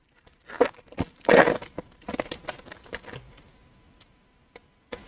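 A foil wrapper of an Upper Deck Series One hockey card pack being torn open, with one loud rip about a second in. Shorter crinkles and rustles follow as the wrapper is pulled off the cards.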